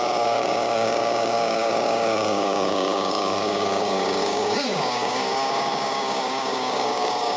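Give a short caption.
Team Associated AE Pro .28 two-stroke nitro glow engine running at idle, its speed slowly drifting up and down while the carburetor's idle is being set.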